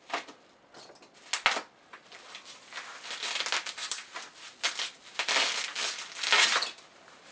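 Plastic wrapping around a beer bottle crinkling and crackling as it is cut open with a knife and pulled off. There are a few separate crackles at first, then a longer stretch of continuous crinkling near the end.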